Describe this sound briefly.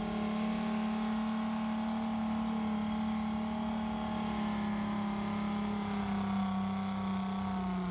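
Tractor engine working flat out under heavy load as it drags a weight-transfer pulling sledge. The note holds steady for most of the pull.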